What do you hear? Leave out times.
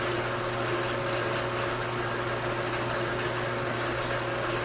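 Metal lathe running, a steady hum with a low tone and a couple of fainter higher tones from its motor and drive.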